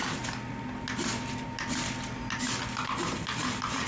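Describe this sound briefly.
Buttons of the Air Swimmers shark's handheld remote being tapped over and over.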